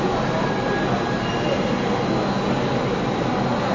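Shanghai Metro Line 4 subway train pulling into an underground station behind platform screen doors: a steady rumble of the moving cars.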